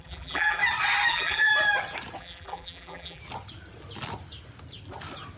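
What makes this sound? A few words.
rooster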